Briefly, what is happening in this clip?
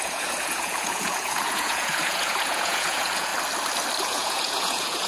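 Shallow stream of water running and babbling over stones and a small rock ledge, a steady rush.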